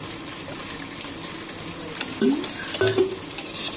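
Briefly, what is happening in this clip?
Steel spoon stirring cornflour and water into a slurry in a stainless steel bowl: irregular scraping and clinking against the metal.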